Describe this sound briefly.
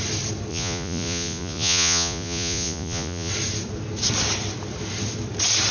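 Hands squeezing and crumbling a lumpy sand-cement mix in a bowl: gritty crunching and rustling as clumps break and fall.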